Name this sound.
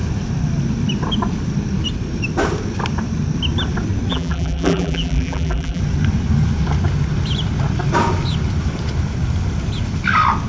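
chicks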